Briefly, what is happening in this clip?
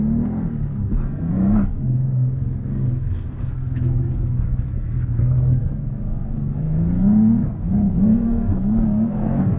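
Twin-turbocharged Nissan 350Z's V6 engine, with a 3-inch true dual exhaust, driven hard. Its pitch climbs under throttle and drops back several times.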